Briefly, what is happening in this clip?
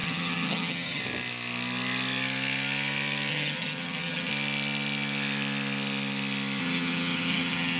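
Piaggio Zip 4T scooter's small four-stroke engine held at high, steady revs while the rear wheel spins on the grass in a stationary burnout.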